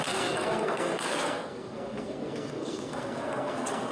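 Celluloid-type table tennis ball clicking sharply off bats and the table in a rally, several clicks in the first second and a half, then echoing hall noise with voices murmuring.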